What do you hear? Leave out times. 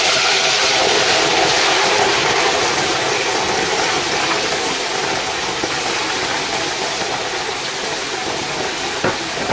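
A metal skimmer scraping and knocking against a stainless steel pot as deep-fried potatoes are lifted out of hot oil.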